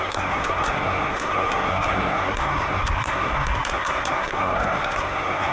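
Plastic 3x3 Rubik's cube turned quickly by hand through a last-layer permutation (PLL) algorithm, its layers clicking several times a second at an uneven pace.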